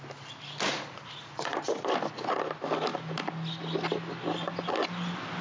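Hard plastic parts and packaging being handled: a sharp click about half a second in, then a run of clicks, rattles and scrapes, over a steady low hum.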